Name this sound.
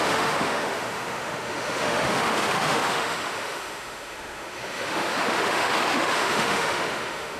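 ocean waves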